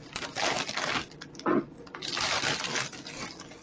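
Irregular crinkling and rustling of plastic or foil packaging as items are handled, with small clicks and one brief squeak near the middle.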